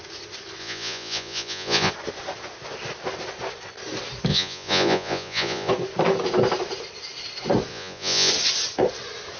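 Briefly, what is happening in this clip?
Scattered clicks and light knocks from plastic quick-release bar clamps and MDF blocks being handled on a wooden tabletop.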